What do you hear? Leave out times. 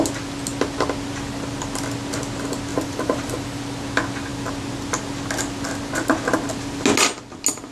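Small metal clicks and taps as a jeweller's screwdriver and tweezers work the screws and outer case of a Kodak Retina IIIc leaf shutter. The clicks are scattered.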